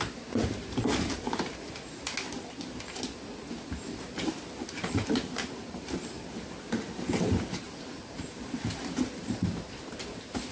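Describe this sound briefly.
Cats and kittens eating dry kibble from metal bowls and moving about on cardboard boxes: scattered light clicks and knocks.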